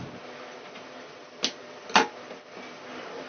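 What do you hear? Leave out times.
Scissors and a cardboard product box being handled as the box is opened.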